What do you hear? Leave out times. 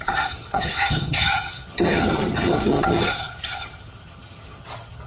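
Flat wooden spatula stirring and scraping whole spices (bay leaf, cinnamon, cloves, peppercorns, fennel seeds) around a dry non-stick pan: a busy run of scrapes and light knocks.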